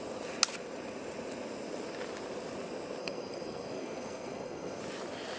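Handheld butane torch on a gas canister burning steadily as it lights campfire kindling, a constant low rushing roar. A single sharp click comes about half a second in.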